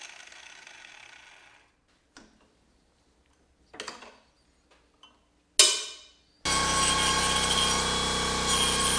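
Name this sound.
angle grinder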